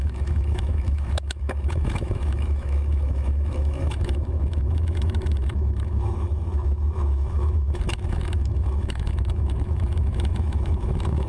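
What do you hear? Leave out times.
Mountain bike riding fast over a dirt trail, heard through a bike-mounted camera: a loud, steady low rumble of wind on the microphone and trail vibration, with knocks from bumps in the ground.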